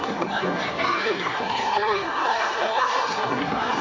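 A crowd of spectators shouting and yelling over one another, many voices at once.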